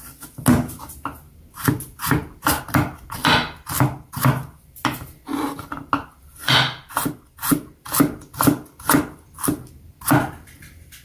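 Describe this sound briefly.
Chef's knife slicing raw carrot into thin strips on a wooden cutting board.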